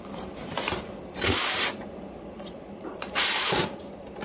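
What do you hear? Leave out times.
Rustling and scraping of an IKEA STUK fabric storage box being unfolded and its stiff side supports slid into place, in irregular bursts.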